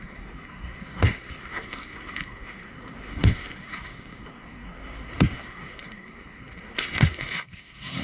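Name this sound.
pick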